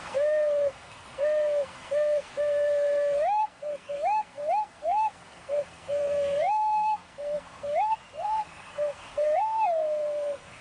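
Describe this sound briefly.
Punai walik jawa, a Javanese wild pigeon, calling: long whistled hoots, some gliding upward, with runs of short rising notes.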